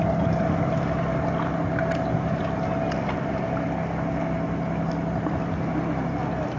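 Ferry engine droning steadily, heard on board: an even low hum with a fainter higher tone over a haze of running noise.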